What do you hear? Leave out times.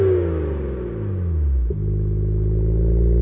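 BMW 1-Series with a 3-inch stainless steel cat-back exhaust, heard from outside the car.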